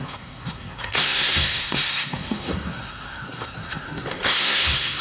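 Bottle heat-transfer printing machine cycling: a sharp burst of air hiss about a second in and another near the end, each about a second long and fading, with a few mechanical clicks between.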